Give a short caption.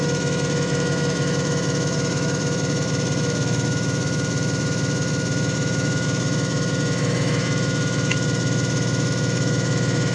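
JFJ Easy Pro disc repair machine running a repair cycle: a steady motor hum and whir, with several constant tones over it.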